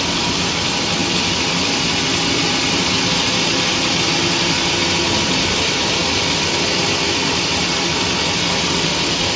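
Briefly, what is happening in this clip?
Large band sawmill cutting a teak log, its blade running through the wood with a steady, dense rushing noise.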